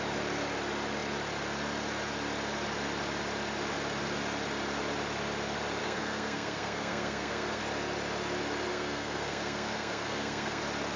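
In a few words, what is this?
lawn mower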